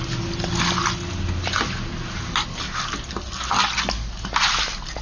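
Hands mixing raw chicken and potato chunks in a red sauce in a large metal tray: soft, irregular wet squishes, with one sharp tick about halfway through.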